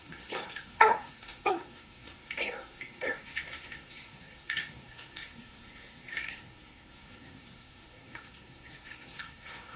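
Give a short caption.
Scattered taps, cracks and clinks as eggs are cracked against a tin pail and the shells handled to separate the yolks.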